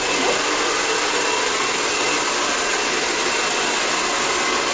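Hand-held hair dryer running steadily on wet hair: a constant rush of air with a faint high whine.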